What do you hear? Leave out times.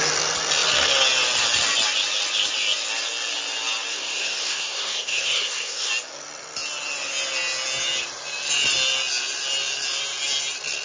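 Handheld electric angle grinder with an abrasive disc grinding down a mule's hoof wall.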